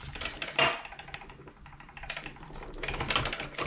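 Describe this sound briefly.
Metal tools clicking and knocking against a copper pipe and a brass compression fitting as its nut is tightened with a spanner while a pliers wrench holds the fitting body. A handful of separate sharp clicks, with quieter handling in between.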